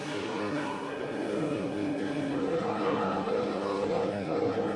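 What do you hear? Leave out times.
Induction heater running as it heats an aluminum motor housing for fitting: a steady electrical hum made of several unchanging tones under a hiss.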